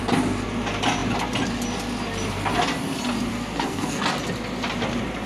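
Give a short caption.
Caterpillar backhoe loader's diesel engine running steadily under working load, heard from inside the cab. Frequent knocks and cracks come from the backhoe bucket tearing at soil and tree roots.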